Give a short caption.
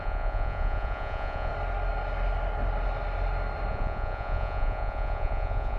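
Pacific National diesel-electric locomotives running at low power as they shunt slowly along a loop line: a steady engine drone with constant high-pitched whines over it.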